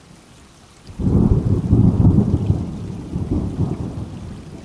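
A low rumble of thunder breaks in suddenly about a second in and rolls on, slowly fading, with a second, shorter rumble near the end.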